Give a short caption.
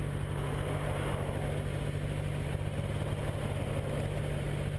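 Motorcycle engine idling steadily while stopped.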